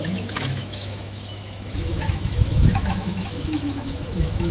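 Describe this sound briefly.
Garden birds calling: scattered short, high chirps with a few soft, low murmuring calls, over a steady low hum.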